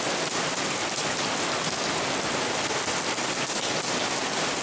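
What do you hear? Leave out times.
Steady rain falling on wet stone paving.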